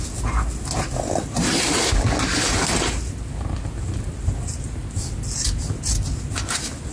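Scissors cutting a white strip on a small metal model seat frame: a short rustling cut about one and a half seconds in that ends in one sharp snip, with faint handling ticks around it.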